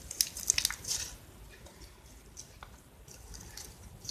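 Sticky fluffy slime squishing and clicking as it is kneaded and stretched by hand, working in added powder: a quick run of small wet clicks in the first second, then quieter squelching.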